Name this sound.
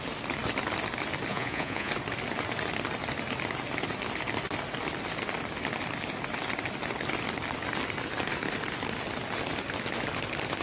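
rain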